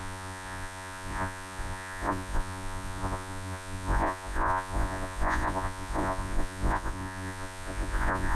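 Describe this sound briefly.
Muffled underwater noise picked up by a camera held under the lake's surface: a steady low rumble with many small clicks and ticks scattered through it.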